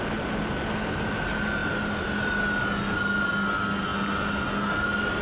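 Twin electric motors of a Dynam Skybus (DC-3) radio-controlled model plane whining in flight over a steady rushing hiss. The whine wavers in pitch and grows a little louder in the middle.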